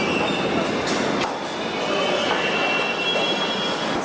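A New York City subway train running on the rails, with thin high-pitched wheel squeal over the running noise. Two sharp clicks come a little over a second in.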